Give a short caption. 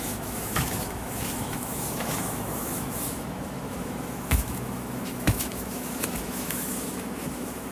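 Gel-slicked hands rubbing and sliding over a bare foot and calf in a leg massage: soft swishes of skin on skin coming and going, with a few short sharp taps.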